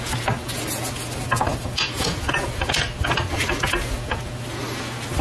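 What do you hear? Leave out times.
Irregular light metallic clicks and taps of a steel pivot pin being worked into the joint of a painted cast-iron brick carrier.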